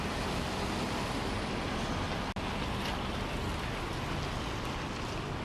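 Double-decker tour bus pulling in to the stop and running at the curb, over steady street traffic noise. The sound cuts out for an instant about two seconds in.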